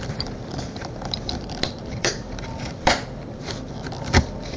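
Sharp little clicks and scratching from a small tool and fingers working a circuit board and its wires into a Laing DDC pump's plastic housing. There are about five clicks, the loudest about three seconds in.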